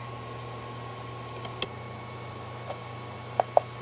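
Steady low hum from the powered-on 3D printers, with a few short sharp clicks from the printers' control knobs and parts being handled: one about halfway through and two close together near the end.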